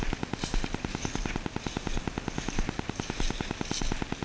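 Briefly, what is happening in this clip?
Dense, continuous chatter of a large flock of blackbirds perched in a treeline.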